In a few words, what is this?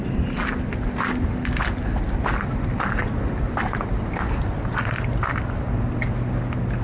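footsteps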